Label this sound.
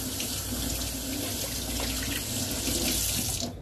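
kitchen faucet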